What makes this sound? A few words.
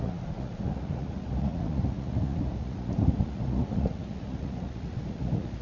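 rumble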